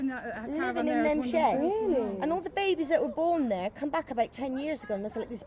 Efford Walk One: More on Efford Fort - More on Efford Fort